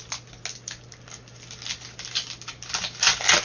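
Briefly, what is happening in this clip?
Foil trading-card pack wrappers crinkling and tearing in gloved hands, in several bursts, with about five sharp knocks as cards are set or tapped down on the table. A steady low hum runs underneath.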